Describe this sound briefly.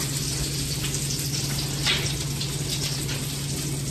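Steady light sizzle of the pork tenderloin in the hot cast-iron grill pan.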